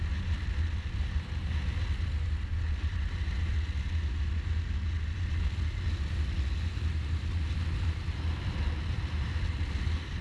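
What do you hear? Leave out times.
Ducati Multistrada's twin-cylinder engine running at steady cruising speed, mixed with a heavy low wind rumble on the camera microphone.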